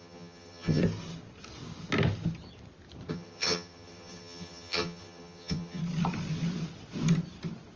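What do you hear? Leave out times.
Handling noise at a wooden rigid heddle loom while weft yarn is drawn through the shed by hand: soft rustling of yarn with a few sharp, light clicks and taps of wooden parts, spread out with quiet gaps between.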